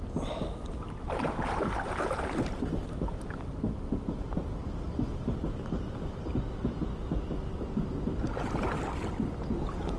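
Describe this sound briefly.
A hooked pike thrashing and splashing at the water's surface during the fight.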